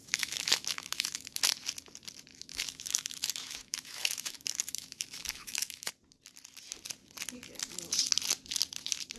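Foil booster-pack wrapper crinkling and tearing as it is ripped open by hand, a dense run of crackles with a short lull a little past the middle.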